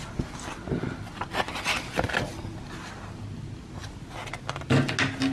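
Paper leaflet being handled and turned over, a run of short crisp rustles and crinkles, with one louder knock about five seconds in.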